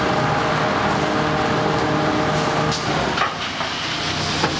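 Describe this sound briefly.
Rotopress garbage truck running its rotating drum compactor.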